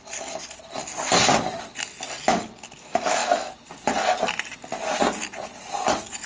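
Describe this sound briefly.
Fine emery cloth rubbed hard inside the metal bore of a Hydro-Gear hydraulic pump housing where the shaft bearing sits, cleaning out debris: a scratchy scraping made of many quick strokes.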